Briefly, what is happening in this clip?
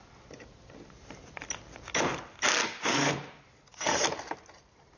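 Screwdriver backing T15 screws out of a bracket on a plastic front bumper fascia: a few short rasping bursts with light clicks of the tool and plastic between them.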